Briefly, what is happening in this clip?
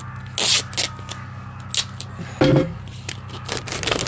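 Wrapping paper crinkling and rustling, with several short sharp rips, as a bicycle helmet is gift-wrapped with paper and tape.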